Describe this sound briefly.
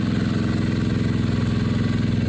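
Yanmar two-wheel hand tractor's single-cylinder diesel engine running steadily as it pulls a plough through a wet rice paddy.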